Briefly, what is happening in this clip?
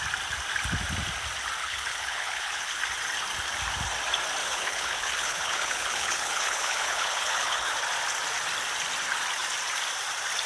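Water splashing steadily down a garden rock waterfall, falling over several small stone-step drops into a shallow stream.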